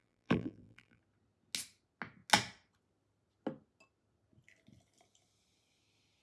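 Sharp clicks and taps of an aluminium beer can being handled and opened beside a glass, the loudest about two seconds in. From about four and a half seconds in, beer pours into a stemmed glass with a faint, steady fizzing hiss.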